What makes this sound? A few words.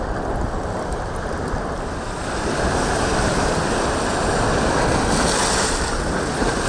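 ocean waves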